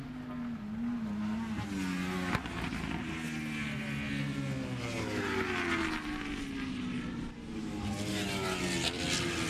Donington Park Circuit, Derby, United Kingdom - British Motorcycle Grand Prix 2003 ... moto grandprix ...
British Motorcycle Grand Prix 2003 ... Practice ... part one ... mixture of 990s and two strokes ...
11 July, 09:50